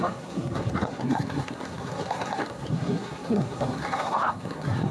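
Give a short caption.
Cube Analog mountain bike ridden over a rough dirt trail: tyres on dirt and the bike rattling and knocking over bumps in irregular bursts.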